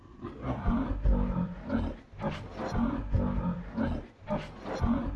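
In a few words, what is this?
grunting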